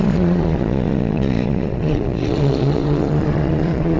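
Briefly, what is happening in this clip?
Formula Ford's Ford Kent crossflow four-cylinder engine under hard acceleration, heard from inside the open cockpit.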